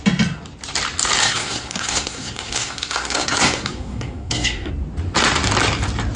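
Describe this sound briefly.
Thin clear plastic packaging tray crinkling and crackling as frozen mini quiches are pried out of their cups one at a time, with small irregular clicks and taps as they are set into the air fryer basket.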